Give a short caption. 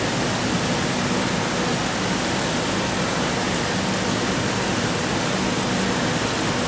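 Steady, even rushing noise with a faint low hum underneath, without breaks or changes.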